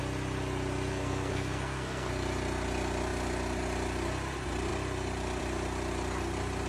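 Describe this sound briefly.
An engine runs steadily, driving the hydraulics of a trailer-mounted log loader, its note shifting slightly as the grapple works.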